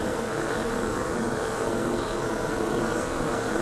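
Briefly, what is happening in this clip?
A steady, loud buzzing hum that holds an even level throughout, with faint short high chirps scattered through it.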